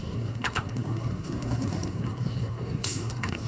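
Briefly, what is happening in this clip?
Metal tongs knocking and clinking against a wood-fired steel stove and its coals: scattered sharp metallic clinks.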